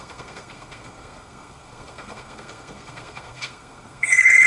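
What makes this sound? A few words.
telephone ring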